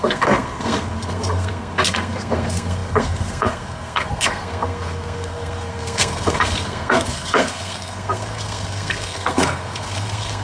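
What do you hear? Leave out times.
Steel hand tools knocking and clinking on rails and track fastenings during track laying.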